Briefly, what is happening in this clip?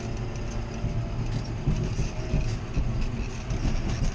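John Deere 7530 tractor's six-cylinder diesel engine running steadily under load, heard inside the cab. Frequent short knocks and rattles come from the tractor bouncing over the rough stubble.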